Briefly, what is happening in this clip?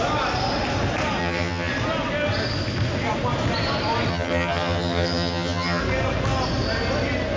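Basketball bouncing a few times on a hardwood gym floor during free throws, with people talking in the echoing gym.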